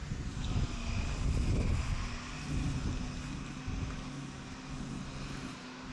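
An engine's steady low drone, a hum held on a few fixed low pitches, with a louder low rumble of noise about a half to two and a half seconds in.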